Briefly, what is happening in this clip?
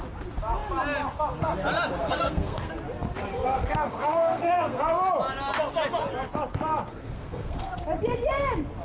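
Football players shouting and calling to each other across the pitch, with the occasional thud of the ball being kicked.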